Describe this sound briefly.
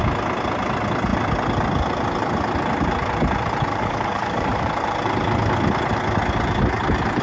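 DAF XF105 460 tractor unit's diesel engine idling steadily.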